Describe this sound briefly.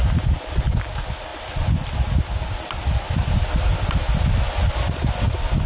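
A flock of sandhill cranes calling, rattling and rolling, over a heavy, gusting low rumble of wind on the microphone.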